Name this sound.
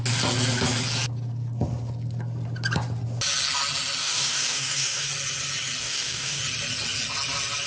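toilet water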